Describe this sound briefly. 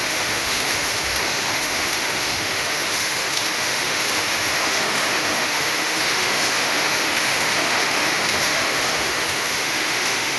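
Heavy rain falling steadily, splashing into standing water on a paved yard.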